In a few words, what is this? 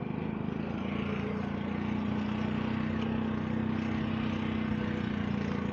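vehicle engine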